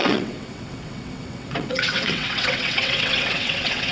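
Water poured from a plastic jug into an open-topped plastic soda bottle, a steady splashing that starts about two seconds in. A short handling noise comes at the very start.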